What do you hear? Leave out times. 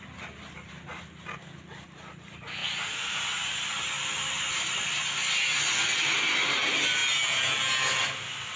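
Hands scrubbing shampoo lather into a wet Rottweiler's coat, a loud wet rubbing hiss that comes and goes with the strokes.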